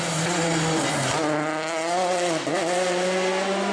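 Peugeot 208 rally car's engine passing at speed. Its pitch falls about a second in, then climbs as the car accelerates away, with a brief dip near the middle.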